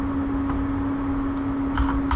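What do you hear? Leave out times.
Scattered sharp clicks from a computer mouse and keyboard, over a steady low hum.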